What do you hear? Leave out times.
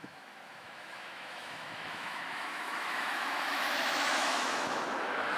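Two cars driving past one after the other, each a rising and fading rush of tyres and engine on the road.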